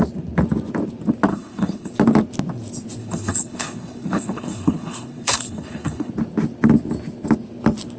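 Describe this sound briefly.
Small plastic Littlest Pet Shop figurines handled and set down on a tabletop: irregular light clicks and knocks, over a steady low hum.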